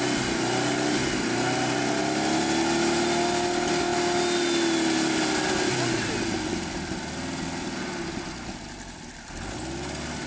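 Portable fire pump's engine running, revving up to a peak about three and a half seconds in and easing back down. It drops off briefly near the end, then settles into a steady idle.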